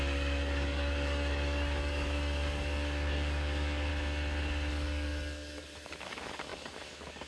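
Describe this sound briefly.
2000 Johnson 50 hp outboard motor running.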